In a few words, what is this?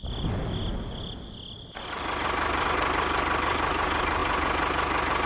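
tractor engine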